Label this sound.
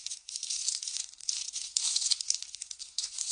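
cellophane wrapper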